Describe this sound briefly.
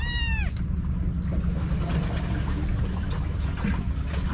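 A young kitten mewing.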